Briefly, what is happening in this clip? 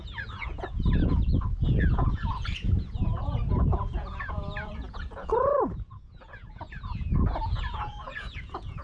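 A flock of free-range chickens clucking and calling.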